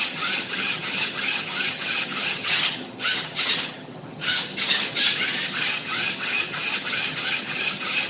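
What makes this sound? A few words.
robot motor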